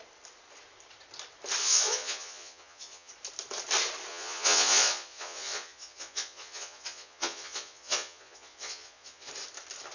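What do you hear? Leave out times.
A cardboard shipping box being cut open with a knife: scattered scrapes, clicks and taps as the blade runs along the tape and the flaps are handled.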